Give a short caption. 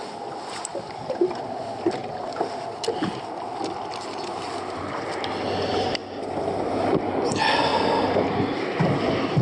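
Strong wind buffeting the microphone on a small fishing boat, with water lapping at the hull, in a steady rushing noise broken by several abrupt cuts.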